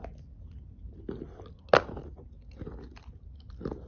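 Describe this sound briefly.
Biting and chewing a lump of chalk coated in clay: many irregular sharp crunches and crackles as the chalk breaks between the teeth.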